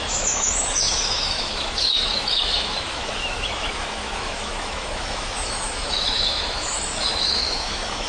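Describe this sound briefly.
A forest stream running over rocks, a steady wash of water, with many birds calling and chirping over it in short, scattered phrases.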